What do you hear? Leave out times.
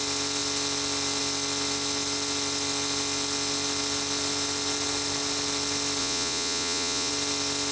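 Water jetting under hose pressure from the outlets of a SuperFlush SF 200 C marine engine flushing unit.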